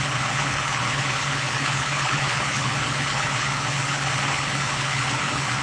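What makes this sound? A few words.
kitchen noise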